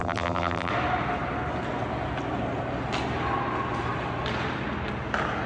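Ice hockey game play on a rink: about five sharp clacks of sticks and puck spread over a few seconds, over a steady rink hum with faint calling voices.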